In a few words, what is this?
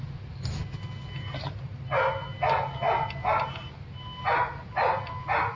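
dog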